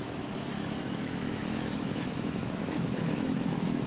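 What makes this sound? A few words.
jet airliner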